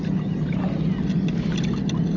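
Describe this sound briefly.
Shallow seawater sloshing and lapping around a phone held at the surface while wading, with a steady low rumble and scattered small crackling clicks.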